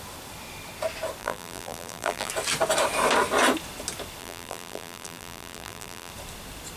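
Small clicks and rustles of wires being handled and crimped spade connectors pushed onto a washing machine motor's plastic terminal block. A cluster of clicks comes in the first few seconds, then it goes faint.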